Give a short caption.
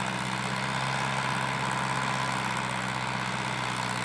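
Mahindra tractor's diesel engine running and revving up several times, its pitch climbing with each rev and settling back between. It is labouring to move the tractor through a soft, muddy field while men push it.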